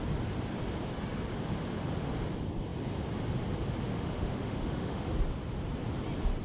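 Ocean surf washing on the beach, with wind buffeting the microphone in a steady rush and a few brief gusts near the end.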